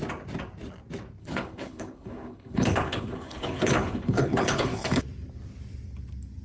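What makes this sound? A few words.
pliers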